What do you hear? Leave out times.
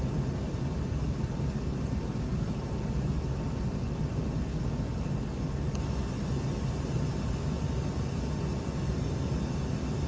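Steady cabin noise of an Embraer E190-E2 climbing out, heard from a window seat beside its Pratt & Whitney PW1900G geared turbofan: a low engine drone and rushing airflow.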